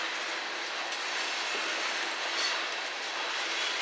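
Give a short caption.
Loaded coal gondolas of a freight train rolling past, their wheels clicking over rail joints in a steady run of wheel and rail noise. Several bursts of high-pitched wheel squeal cut in.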